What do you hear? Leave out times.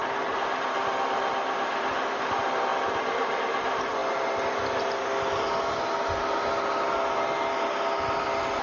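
Wells-Index vertical milling machine drilling a hole in a steel part with a twist drill, under a hiss of mist coolant.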